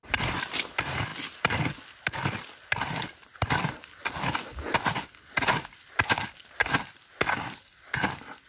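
A hand digging pick striking and scraping into rocky, shaly ground to dig out a metal-detector target. After about half a second of quiet, it chops repeatedly, about two or three strikes a second, loosening soil and rock chips.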